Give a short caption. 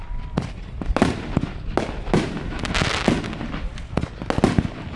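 Fireworks going off close by: a rapid, uneven run of sharp bangs and pops.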